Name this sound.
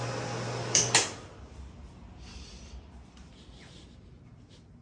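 door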